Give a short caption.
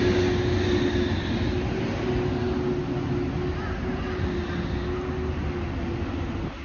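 City road traffic.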